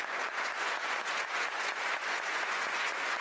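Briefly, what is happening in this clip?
Concert audience applauding.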